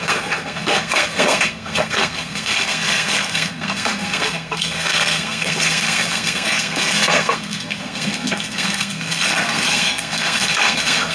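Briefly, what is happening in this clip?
Cardboard boxes being rummaged through and handled: irregular rustling and scraping of cardboard.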